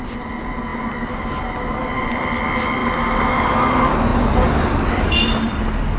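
A motor vehicle passing close by: a steady engine drone with a humming tone swells to its loudest about three and a half to four and a half seconds in, then fades. A brief high-pitched note sounds just after the peak.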